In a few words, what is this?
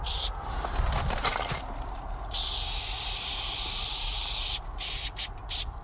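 spray can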